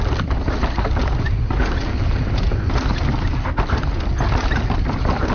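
Mountain bike descending a rough trail of loose dirt: steady wind rumble on the microphone, with frequent rattles and knocks from the bike and tyres going over bumps.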